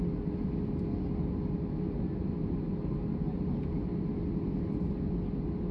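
Airbus A320 cabin noise: a steady low roar of the engines and air rushing past the fuselage, with a steady hum over it and a couple of faint ticks.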